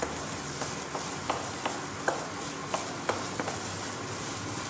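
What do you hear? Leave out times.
Ground urad dal paste sizzling steadily as it fries in oil in a nonstick pan, stirred and scraped with a spatula.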